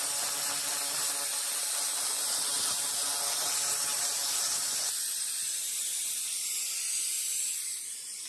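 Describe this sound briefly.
300 W handheld pulsed laser cleaner ablating rust from metal: a steady rapid crackling buzz over a hiss.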